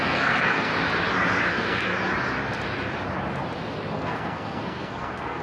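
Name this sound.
traffic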